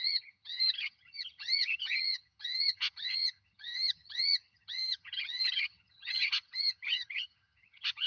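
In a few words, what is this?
bulbul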